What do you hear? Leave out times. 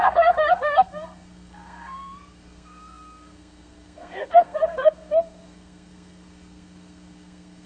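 A woman's high-pitched giggling laughter in bursts.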